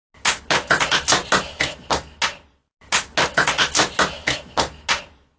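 Hands clapping: two bursts of about a dozen sharp claps each, separated by a half-second pause.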